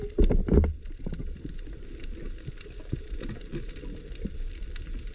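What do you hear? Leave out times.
Muffled rushing and sloshing of water with scattered knocks and clicks, typical of a camera in or at the surface of the sea.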